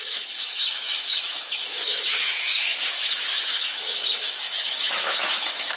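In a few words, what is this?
cat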